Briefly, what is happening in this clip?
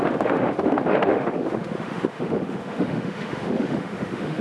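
Gusty wind buffeting the microphone, a rough rumbling rush that rises and falls.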